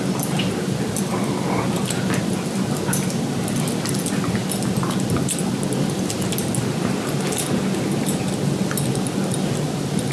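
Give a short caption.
Two dogs play-wrestling on a blanket, heard only faintly as scattered light clicks and jingles through a near-silent room, with no barking or growling.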